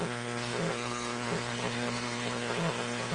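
Steady electrical mains hum with a buzzy stack of overtones and a faint hiss, unchanging throughout, picked up through the pulpit microphone's sound system.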